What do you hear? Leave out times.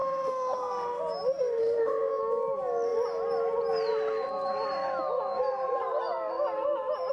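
A pack of wolves howling in chorus: several long, slowly falling howls held at the same time, overlapping one another.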